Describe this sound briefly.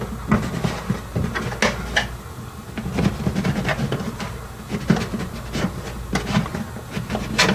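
Small knife cutting around a slice of soft white bread on a plastic cutting board: faint scraping of the blade through the bread and light scattered taps on the board.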